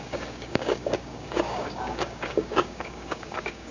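A person chewing a mouthful of rice kneaded with chili paste, picked up close: an irregular run of short wet clicks and smacks from the mouth.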